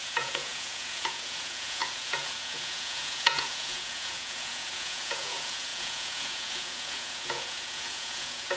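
Diced potato, onion, carrot and cucumber sizzling in perilla oil in a frying pan, stir-fried with a spatula that knocks and scrapes against the pan at irregular moments. The loudest knock comes a little before three and a half seconds in.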